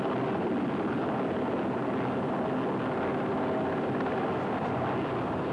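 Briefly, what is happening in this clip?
Westland Sea King helicopter hovering low over the water, its rotor and engines running steadily and loudly.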